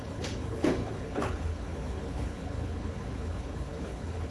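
Steady rush of rice boiling hard in a large pot on a gas hob, with three short kitchen knocks about a second in, the middle one the loudest.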